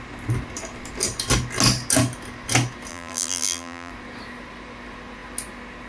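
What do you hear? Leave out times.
Scattered small clicks and taps from a laptop being handled during disassembly, coming in two clusters with a few single clicks later.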